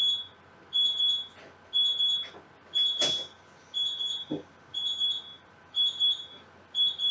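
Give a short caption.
Electric oven's timer beeping.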